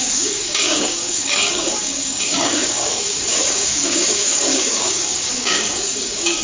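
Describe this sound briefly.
Meat with chopped onion and garlic sizzling in oil in a metal wok while a long-handled metal ladle stirs and scrapes it, with scattered sharp clinks of the ladle against the wok.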